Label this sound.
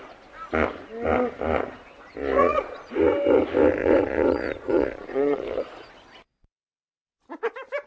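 hyena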